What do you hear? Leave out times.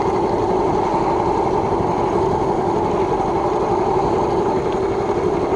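Small fishing boat's engine running steadily at an even speed.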